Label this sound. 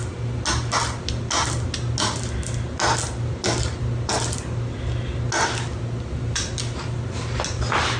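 ink brayer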